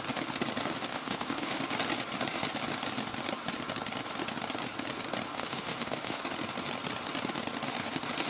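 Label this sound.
firework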